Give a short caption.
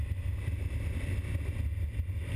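Riding noise of a 2020 Honda Africa Twin picking up speed: its parallel-twin engine running under heavy, steady wind rumble on the microphone.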